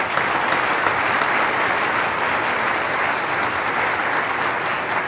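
Audience applauding steadily, the clapping easing off near the end.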